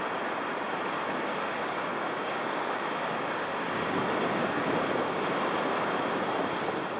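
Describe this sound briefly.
Heavy storm surf breaking and washing up the beach in a continuous roar that swells and eases as the waves come in. Wind buffets the microphone.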